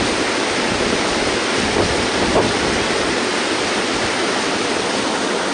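Mountain stream rushing over rocks in a small cascade, a steady hiss of whitewater, with two light ticks a little after one and a half seconds in.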